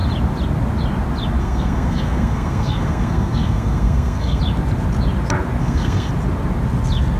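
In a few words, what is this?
bird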